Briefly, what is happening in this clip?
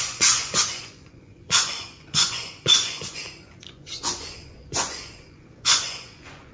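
Hand air blower squeezed again and again to puff coffee grounds out of hand coffee grinder parts.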